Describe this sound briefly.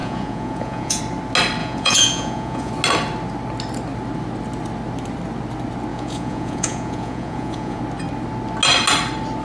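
Metal knife and fork scraping and clinking against a ceramic plate while cutting a waffle.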